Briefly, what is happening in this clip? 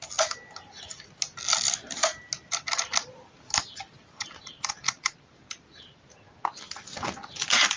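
Porst compact-reflex 35 mm SLR camera body being handled: a string of sharp mechanical clicks and snaps from its film back door and top-plate controls.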